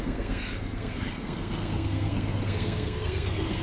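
BNSF and Norfolk Southern diesel-electric freight locomotives passing close by, their engines running with a steady, loud low hum and rumble.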